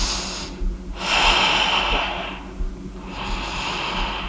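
A woman breathing slowly and audibly, about three long breaths in and out.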